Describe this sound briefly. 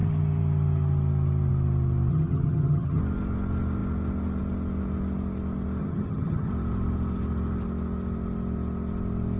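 Yamaha MT-07's 689 cc parallel-twin engine under way.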